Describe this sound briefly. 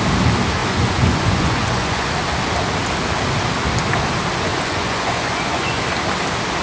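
Steady heavy rain falling.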